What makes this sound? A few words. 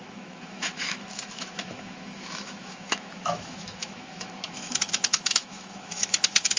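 frying oil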